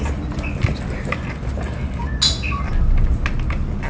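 A few sharp hand claps and slaps, the loudest about two and a half seconds in, over faint room chatter.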